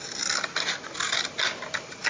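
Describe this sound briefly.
Scissors cutting through paper.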